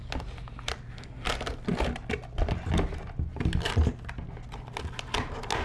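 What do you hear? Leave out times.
Clear plastic wrapping crinkling in irregular crackles as a sealed vinyl figure is handled and lifted out of its box.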